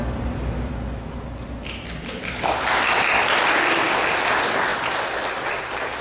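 The last chord of a handbell choir dies away, then applause rises about one and a half seconds in and fades out near the end.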